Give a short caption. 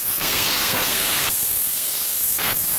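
A jet of compressed air hissing in long blasts into an open desktop computer case to blow out months of built-up dust.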